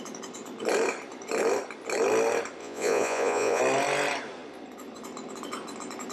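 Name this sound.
harvester engine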